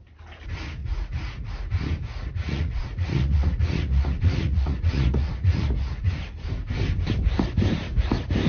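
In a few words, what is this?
sponge scrubbing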